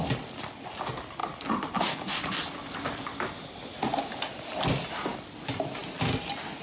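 A shirt being shifted and ironed on an ironing board: intermittent rustling of fabric and the iron sliding over it, with a few short knocks.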